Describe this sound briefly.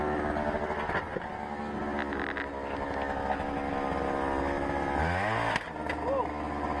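Petrol-powered ice auger engine idling.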